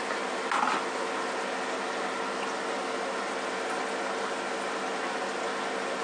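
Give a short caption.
A cardboard product box is opened by hand and a small metal tin taken out.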